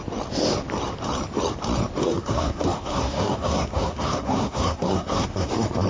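Coarse-toothed hand saw cutting across a stick of wet, freshly peeled wood, in quick even back-and-forth rasping strokes, about three or four a second. The wood is very wet, so the saw drags a little in the cut.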